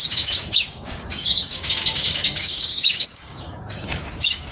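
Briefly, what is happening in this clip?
Male crimson sunbird singing.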